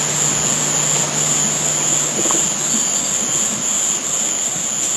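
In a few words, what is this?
insects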